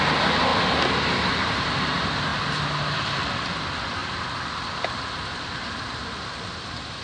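Steady hiss of light rain falling, slowly growing quieter, with one faint click about five seconds in.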